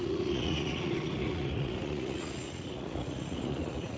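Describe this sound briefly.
Diesel-hauled passenger train passing close at speed, its coaches clattering over the rails with wheels squealing in rising and falling whines.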